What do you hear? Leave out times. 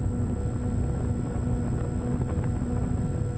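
RC model airplane's motor and propeller running steadily, heard from a camera mounted on the plane, with a steady hum, a high whine and the rush of wind buffeting the microphone.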